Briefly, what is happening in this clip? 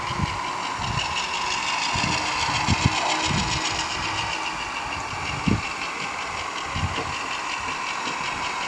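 DCC sound decoder in a model diesel locomotive playing a diesel engine running, through the model's small speaker, as a steady high tone with a fast even beat.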